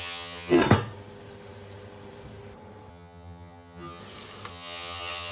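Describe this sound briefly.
Beef pieces and sliced onions frying in oil in a stainless steel pot: a steady sizzle with a wooden spatula stirring, and a few sharp knocks.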